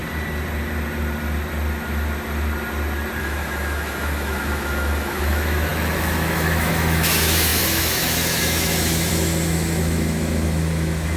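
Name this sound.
diesel train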